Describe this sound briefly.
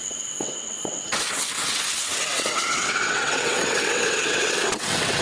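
Aerial fireworks going off.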